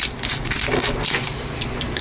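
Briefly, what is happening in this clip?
Foil trading-card pack wrapper crinkling and tearing as it is handled and opened, in scattered short crackles.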